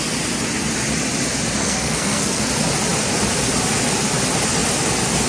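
Waterfall rushing over rock into a pool close below, a steady, loud, unbroken noise of falling water.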